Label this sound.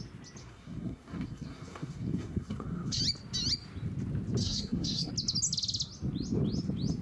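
bird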